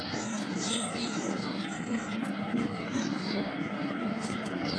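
Small birds chirping in short, falling high notes over a steady low background hum, with one brief tap nearly three seconds in.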